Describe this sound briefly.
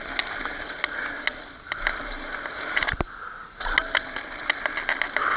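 Mountain bike rolling fast down a rocky dirt trail: knobby tyres crunching over dirt and loose stones, with frequent sharp clicks and rattles from the bike over the bumps.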